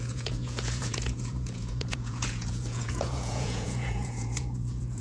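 Clear plastic packaging and the paper-backed film of a watch screen protector being handled, crinkling, with a few light clicks scattered through it.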